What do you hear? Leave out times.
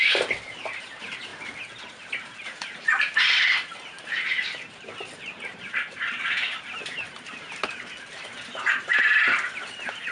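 A flock of young chickens of mixed ages clucking and peeping steadily, with louder calls standing out several times.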